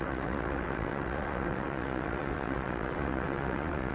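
Diesel engine of a track maintenance motor car running steadily, heard from inside its cab.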